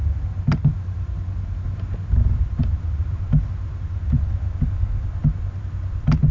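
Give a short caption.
Computer mouse clicks and keystrokes, short sharp clicks scattered through.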